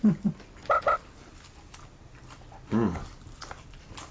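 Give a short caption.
Fried chicken and waffles being eaten at the table: a short two-beat laugh and low 'mm' murmurs.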